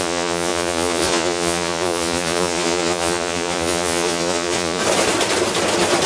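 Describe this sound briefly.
Front-loading washing machine running with a heavy unbalanced load in its drum, shaking violently on a wooden pallet and clattering and banging continuously. It is the sign of a badly unbalanced drum hammering the machine apart.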